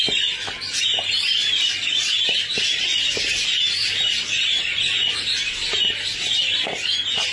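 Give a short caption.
A flock of small caged birds chirping and chattering continuously in high, rapid notes, with a few faint knocks from mixing food in a plastic bowl.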